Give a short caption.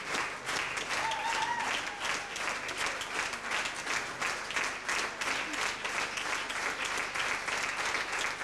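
Audience applauding the cast's bows.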